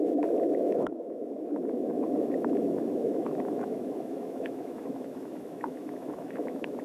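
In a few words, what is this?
water waves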